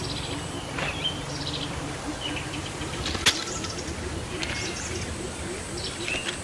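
Birds chirping in short calls over a steady low rumble, with one sharp knock or crack about three seconds in.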